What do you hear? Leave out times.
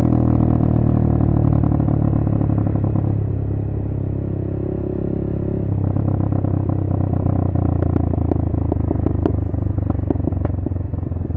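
Honda MSX125 (GROM) 125cc single-cylinder engine running through a TYGA full stainless race exhaust with carbon can, heard from the bike while riding.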